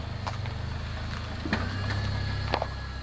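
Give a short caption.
Jeep Wrangler's engine running under load on a dirt hill climb.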